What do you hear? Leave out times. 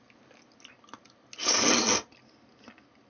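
Close-up eating sounds of raw salmon strips cut like noodles: three loud slurps.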